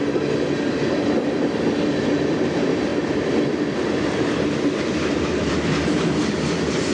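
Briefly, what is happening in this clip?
A long freight train's cars rolling past at speed: a steady rumble and clatter of steel wheels on the rails.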